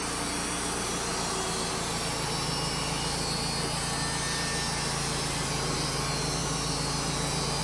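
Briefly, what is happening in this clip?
Wood-Mizer LT35 HD portable band sawmill running, its band blade cutting a board off a black cherry cant.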